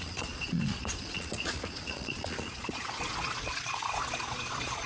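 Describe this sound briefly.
Rainforest insects trilling steadily in a fast pulse.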